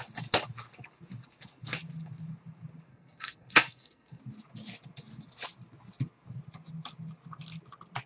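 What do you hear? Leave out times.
A trading-card pack being torn open and its cards handled: crinkling wrapper and rustling, flicking cards.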